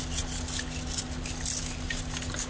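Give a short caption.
Rosemary sprig being stripped and crumbled between fingers: a continuous patter of faint, crisp crackles and rustles, over a steady low electrical hum.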